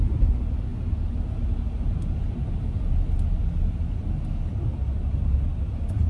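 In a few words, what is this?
car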